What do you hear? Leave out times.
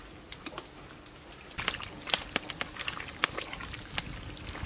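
A pot of soup simmering and bubbling as handfuls of water spinach are dropped in and pushed under, with scattered sharp clicks and knocks throughout.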